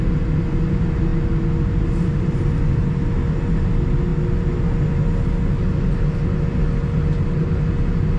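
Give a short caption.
Steady cabin noise inside a Boeing 787-9 airliner: a low rumble with a steady hum over it, unchanging throughout, with a few faint ticks.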